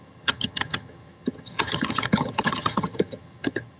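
Typing on a computer keyboard: a few separate keystrokes, then a quick run of keys from about one and a half seconds in.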